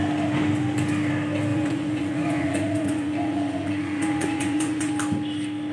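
Laptop keyboard typing: quick runs of short key clicks, densest in the second half, over a steady low hum-like tone.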